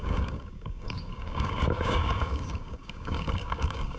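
Riding a bicycle on a wet paved road: wind rumbles on the microphone over the hiss of tyres on wet asphalt and small rattles, with a loud knock about two seconds in.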